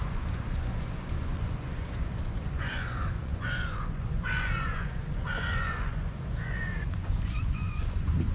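A crow cawing about five times in a row, harsh calls about half a second apart, with a couple of short higher chirps near the end, over a steady low rumble.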